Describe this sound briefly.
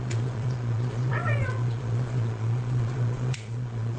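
Microwave oven running with a steady low hum.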